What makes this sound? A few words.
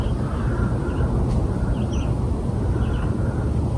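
bird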